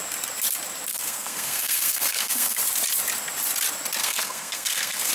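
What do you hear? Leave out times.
Machete chopping through thin branches and brush.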